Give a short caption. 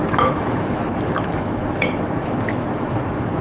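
A hand squishing and kneading raw beef in oil and spice paste in a glass bowl.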